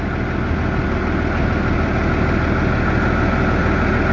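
A large engine idling steadily, with an even low rumble and a faint steady high tone over it, growing slowly a little louder.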